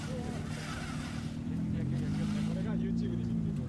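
Car engine running with a low rumble, its revs rising a little before the middle and holding for about two seconds before dropping back near the end.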